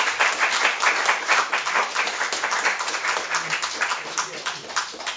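An audience applauding with steady, dense clapping that thins out a little near the end.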